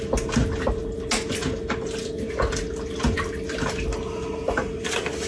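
A utensil stirring a thin, creamy soup in an Instant Pot's metal inner pot: liquid sloshing with scattered light clinks and knocks against the pot, over a steady hum.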